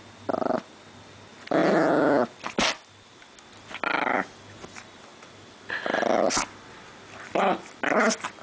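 Chihuahua growling in about seven short bouts while guarding the toy she holds in her mouth: possessive guarding of her prize. A couple of sharp clicks fall between the growls.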